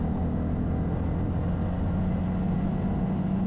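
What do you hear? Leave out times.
Motor scooter engine running steadily while riding along the road, its pitch drifting gently up and down with the throttle.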